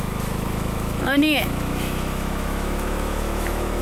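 KTM Duke 200's single-cylinder engine running steadily at low road speed, heard from the rider's seat. A voice sings one short phrase over it about one and a half seconds in.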